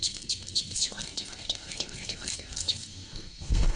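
Soft strokes of a fluffy brush across the microphone, quick and even at about five a second. A sudden loud rustling rush follows near the end.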